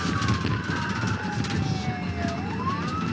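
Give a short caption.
Police car siren on a slow wail.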